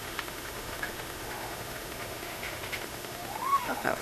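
Wind howling around the house: a faint, wavering whistle that glides up and down in pitch, swelling to its highest near the end, with a few light paper ticks from handling.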